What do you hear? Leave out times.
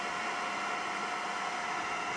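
Electric air blower running steadily with a constant high whine over a loud rush of air.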